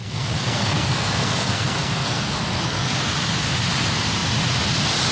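Sea surf washing onto a sandy beach: a steady rushing noise that fades in about a third of half a second in and holds evenly.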